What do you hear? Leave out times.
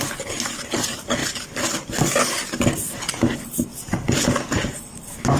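A flour sieve shaken over a plastic mixing bowl, making an even run of soft rapid taps as the flour falls through.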